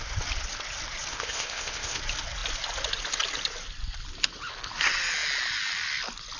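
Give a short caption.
Water sloshing and trickling around a fishing boat.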